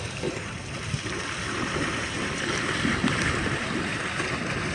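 A horse's hooves splashing through shallow pond water as she walks along the edge, step after step, louder from about two seconds in.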